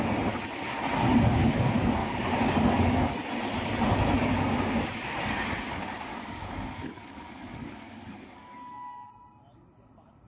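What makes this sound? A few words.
train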